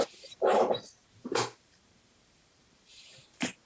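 A few brief, faint noises picked up on a video-call audio line: short puffs of noise in the first two seconds and a single sharp click near the end, with quiet gaps between.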